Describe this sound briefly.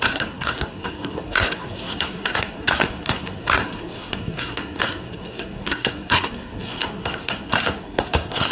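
A deck of tarot cards being shuffled by hand.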